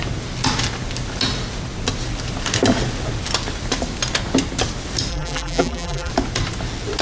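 Irregular light taps and clicks, one or two a second and of uneven strength: paintbrushes dabbing paint against window glass.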